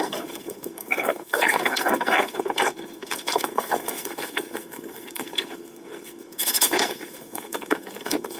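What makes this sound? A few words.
drill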